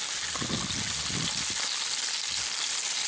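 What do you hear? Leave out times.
Country ham slices sizzling in a small frying pan on a camp stove, with a steady frying hiss. A metal fork scrapes and knocks in the pan as the slices are turned.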